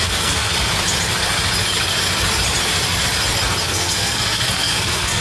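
Steady outdoor background noise: a low rumble with an even hiss over it.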